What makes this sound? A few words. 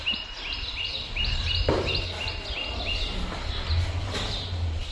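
animal chirping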